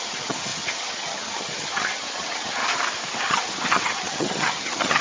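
Horse cantering on grass turf, its irregular hoofbeats getting louder toward the end as it comes closer, over a steady outdoor hiss.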